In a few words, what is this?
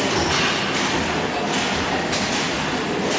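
gas engine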